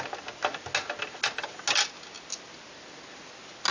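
Light clicks and ticks of a small metal screw being picked off a magnetic-tip screwdriver and handled. A short pause follows, then a louder sharp clack near the end.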